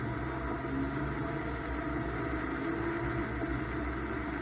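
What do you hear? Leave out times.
BMW M2's turbocharged straight-six engine pulling around a wet race track, its pitch rising and falling as the car accelerates and slows, over a steady road and tyre drone.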